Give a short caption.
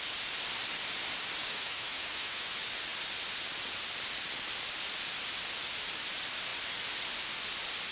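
Steady, loud static hiss, even and strongest in the high range, from an analog FPV video receiver's recording with no sound of its own.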